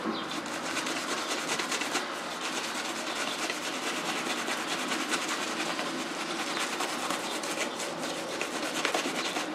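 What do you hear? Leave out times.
Shaving brush swirling shaving-cream lather over a bearded cheek and chin: a steady, quiet, wet brushing and rubbing.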